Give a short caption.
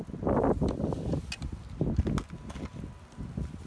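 Gusty wind buffeting the microphone: an irregular low blustering that swells and drops with each gust.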